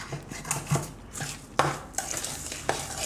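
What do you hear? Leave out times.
Steel spoon stirring and scraping mashed ripe banana and powdered sugar in a stainless steel bowl.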